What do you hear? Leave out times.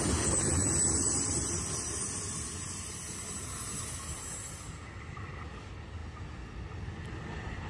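Amtrak stainless-steel passenger cars rolling past close by: a steady rumble of wheels on rail.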